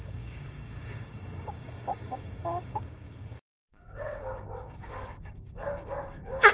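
Chickens clucking softly over a low background rumble. After a brief dropout about halfway, the clucking grows busier, with one loud, sharp squawk near the end.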